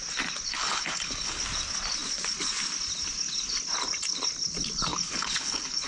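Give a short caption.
Crickets trilling steadily in a high, continuous chorus, with scattered soft clicks and rustles of people eating by hand from steel plates.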